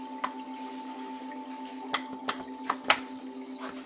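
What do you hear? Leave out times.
A steady hum with several fixed tones throughout, broken by a dozen or so short, sharp clicks and knocks from handling the dishwasher door and its detergent dispenser.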